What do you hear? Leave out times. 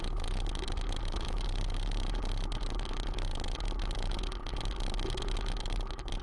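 A few knocks and scrapes as the handlebar camera is turned on its mount.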